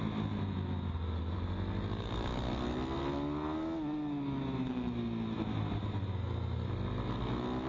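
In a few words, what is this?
motorcycle engine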